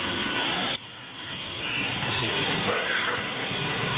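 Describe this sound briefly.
Busy street traffic of motorbikes and cars.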